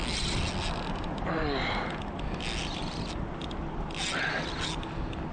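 Spinning fishing reel being cranked, its gears and bail clicking and whirring steadily as line is wound in on a hooked fish.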